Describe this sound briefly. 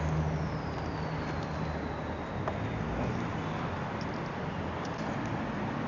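Steady background traffic noise.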